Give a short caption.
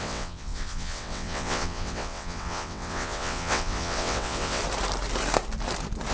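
Thin plastic poly bag crinkling and crackling continuously as hands open it and pull a folded jersey out, with sharper crackles now and then.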